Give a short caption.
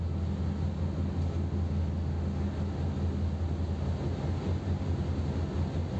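Car ferry's engines droning steadily from the deck, a deep low hum under a continuous rushing of wind and water, as the ship comes into port.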